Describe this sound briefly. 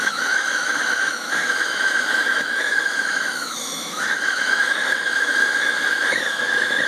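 A steady high-pitched whistle of air jetting through the nozzle of a homemade waste-oil micro forge burner as it is fired up, over a rushing hiss.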